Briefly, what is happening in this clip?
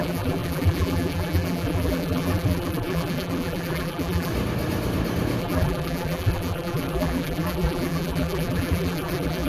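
Steady low mechanical drone with a constant rush of noise and an even hum underneath, unchanging throughout.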